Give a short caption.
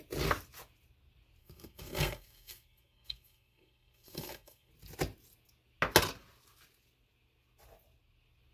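Kitchen knife chopping an onion on a wooden cutting board.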